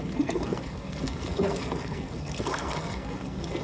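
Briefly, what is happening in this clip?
Small sea waves lapping and sloshing against shore rocks, with a few brief splashes.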